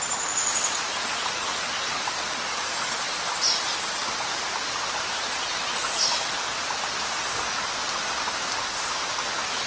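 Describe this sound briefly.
Steady rain falling on leaves, an even hiss of many drops. A few short high-pitched sounds stand out now and then.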